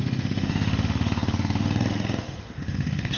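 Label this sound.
truck engine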